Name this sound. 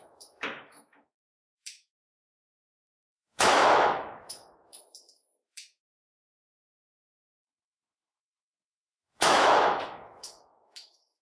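pistol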